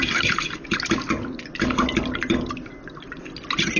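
A metal fork whisking eggs and milk into an egg wash in a ceramic bowl: quick, irregular clicks of the fork against the bowl over the sloshing liquid, with a short lull about three seconds in before the clicking picks up again.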